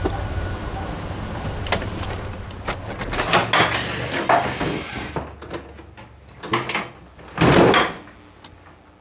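Door handling: a few light knocks and clicks, then one loud knock about seven seconds in as a wooden front door is pushed shut. A steady outdoor background cuts off abruptly partway through.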